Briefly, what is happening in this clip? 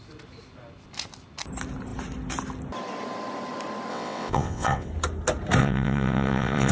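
Several sharp clicks and clunks from a countertop microwave oven with dial controls as a cup of instant noodles is put in and the door shut.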